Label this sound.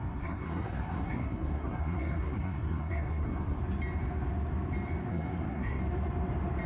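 freight train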